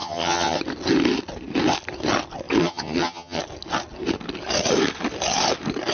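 Close-miked crunching and chewing: a dense, irregular run of short crisp crackles with softer chewing sounds among them.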